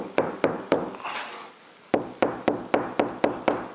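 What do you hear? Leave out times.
Knuckles knocking on a steel roof panel covered with Dynamat sound-deadening mat.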